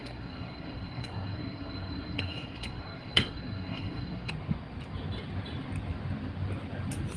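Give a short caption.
Metal spoon and fork clinking and scraping against a ceramic plate and bowl during a meal, in scattered sharp taps.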